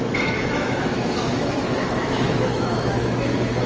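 Steady room noise of a busy buffet hall: a constant low hum with an indistinct background murmur.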